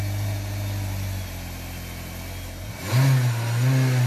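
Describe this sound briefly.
Škoda Octavia RS 245 hp's 2.0-litre turbocharged four-cylinder petrol engine idling, heard from behind at the exhaust.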